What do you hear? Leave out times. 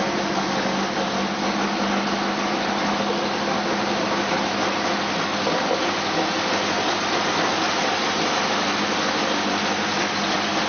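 M4A3 Sherman tank's Ford GAA V8 engine running steadily while the tank drives slowly on its tracks, a loud, even mechanical noise.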